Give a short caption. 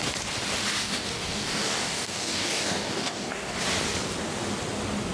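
Steady wind noise on the microphone.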